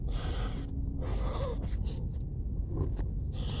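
A man breathing hard in several quiet, strained breaths while heaving a heavy sunken headstone up out of the mud.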